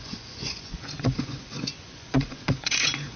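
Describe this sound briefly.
Small digging shovel chopping and scraping into woodland soil.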